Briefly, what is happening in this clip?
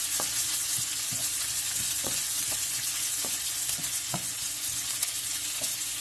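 Diced onion and garlic sizzling in oil in a frying pan, a steady hiss, while a wooden spatula stirs them, with scattered clicks and scrapes of the spatula against the pan.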